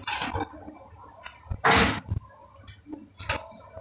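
Plastic spice sachet crinkling as turmeric powder is shaken and tapped out of it onto raw chicken pieces: a few short rustles and light clicks, the loudest about two seconds in.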